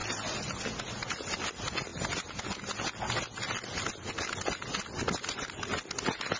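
Running footsteps pounding on pavement in quick regular strides, heard through a chest-worn police body camera that rubs and jolts with each stride.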